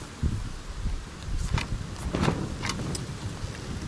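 Uneven low rumble of wind on the microphone, with a handful of sharp clicks and knocks of camp gear being handled in the second half.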